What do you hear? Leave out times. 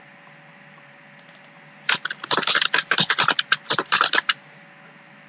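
Computer keyboard typing: a few separate keystrokes.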